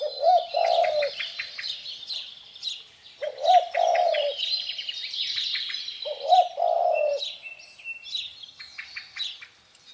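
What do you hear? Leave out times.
Dense chirping of many small birds.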